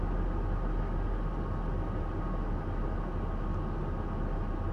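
Scammell S26 tractor unit's diesel engine running steadily as the lorry moves at walking pace, heard from inside the cab as a deep hum with a steady higher whine over it.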